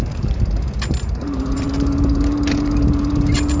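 Juiced Scorpion X e-bike riding along, with low wind and road rumble on the microphone and a steady hum from its hub motor that comes in about one and a half seconds in. A few sharp clicks or rattles sound over it.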